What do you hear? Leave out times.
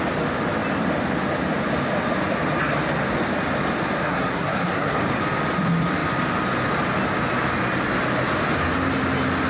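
Hitachi Zaxis 350 LCN excavator's diesel engine and hydraulics running steadily as it digs and swings, with dump truck diesels running alongside. A steady whine sits over the engine noise, and a few short clatters break in.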